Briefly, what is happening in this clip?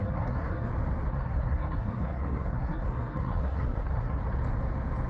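Parked semi trucks' diesel engines idling in a steady rumble.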